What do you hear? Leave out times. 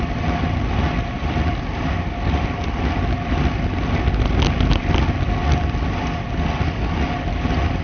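Steady rush of wind and tyre-on-road noise from a moving road bicycle, picked up by a bike-mounted action camera, with a faint steady whine.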